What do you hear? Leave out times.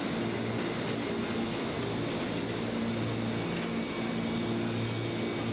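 Former JR East 205-series electric commuter train standing at the platform, its onboard equipment humming steadily and swelling a little now and then.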